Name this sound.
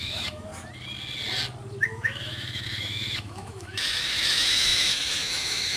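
falcon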